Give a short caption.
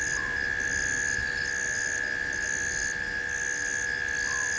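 Night insect chorus.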